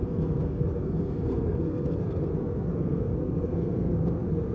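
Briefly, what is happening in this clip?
Steady low roar of the airflow and engines heard from inside the cabin of a JetBlue Airbus A321 in flight, even in level throughout.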